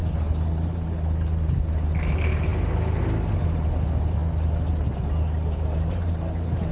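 A heavy engine idling steadily with a low hum. Its note shifts briefly about two to three seconds in.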